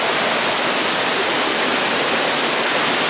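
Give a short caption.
Water slides' outlets gushing water into a splash pool: a loud, steady rush of pouring and splashing water.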